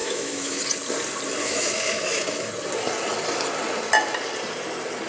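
Hot melted-sugar caramel sizzling and spitting hard in a pot after water is poured into it, while a wooden spoon stirs it. There is one sharp click about four seconds in.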